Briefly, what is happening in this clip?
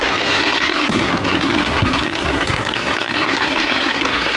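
Aerial firework shells bursting.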